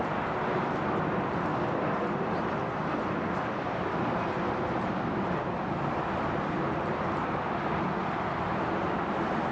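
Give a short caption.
Jet airliner engines running: a loud, steady roar with a humming tone that slowly drops in pitch.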